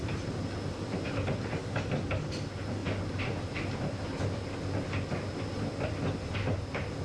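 Ueno Zoo suspended monorail car running along its overhead track, heard from inside the cab: a steady low hum with scattered clicks and rattles and a faint high whine.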